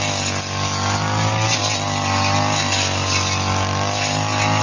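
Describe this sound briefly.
Backpack brush cutter's small petrol engine running at high revs while cutting grass.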